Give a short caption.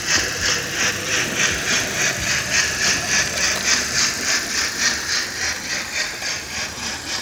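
Märklin BR 96.0 H0 model steam locomotive running.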